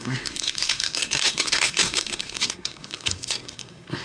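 Foil booster-pack wrapper being torn open and crinkled by hand: a run of quick crackling rips lasting about two and a half seconds, loudest in the middle, then a single soft tap near the end.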